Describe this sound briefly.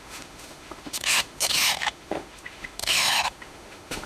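A pestle pounding and grinding young tamarind with sugar in a mortar.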